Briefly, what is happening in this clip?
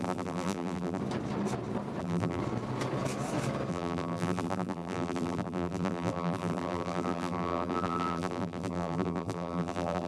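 Rally car engine heard from on board, running hard at speed with tyre and road noise.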